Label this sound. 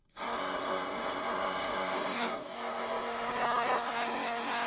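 hum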